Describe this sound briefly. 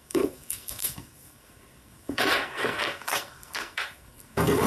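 Unboxing handling noise.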